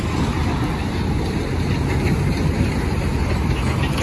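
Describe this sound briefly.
Road traffic noise from a busy roadside: a steady low rumble of vehicles passing.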